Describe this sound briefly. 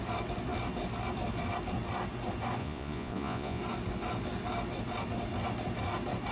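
A large metal coin scraping the coating off a paper scratch-off lottery ticket in quick, repeated strokes, a continuous scratchy rasp.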